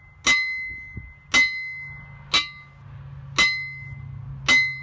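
Hammer striking a homemade anvil made from two welded lengths of railroad track: five blows about a second apart, each leaving a clear high ring that fades away. The bright ring and the hammer's bounce show very hard steel.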